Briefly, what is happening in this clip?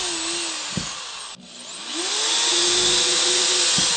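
Corded electric drill boring pilot holes into a wall for wall anchors.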